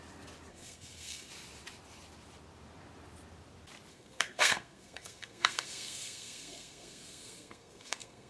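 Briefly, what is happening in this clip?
Gloved hands handling a steel bayonet scabbard with a leather frog: soft rubbing and rustling.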